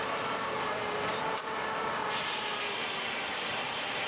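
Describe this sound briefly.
Steam-powered sawmill running: a steady whine of several tones from the saw, over the clatter of the machinery.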